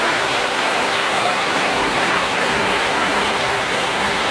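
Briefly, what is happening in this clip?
Shallow stream flowing over a pebbly bed, a steady, even rush of water.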